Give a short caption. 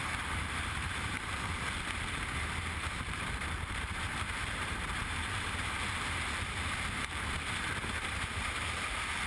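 Steady, loud rush of freefall wind buffeting the microphone of a skydiver's helmet camera.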